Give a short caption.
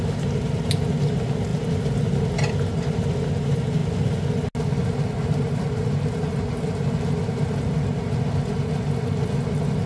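A steady low mechanical hum and whir from a small motor, unchanging throughout.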